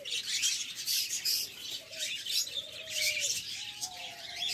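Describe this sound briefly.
Many caged birds, lovebirds among them, chirping in a dense, high, unbroken chatter.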